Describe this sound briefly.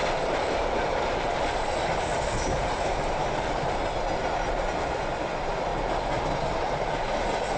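Passenger train carriage running steadily along the track, heard from its window: a continuous rumble of wheels on rail with a few faint clicks scattered through it.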